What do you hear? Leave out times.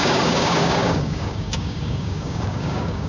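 Vehicle driving through heavy rain on a wet road: a steady low road rumble with the hiss of rain and tyre spray.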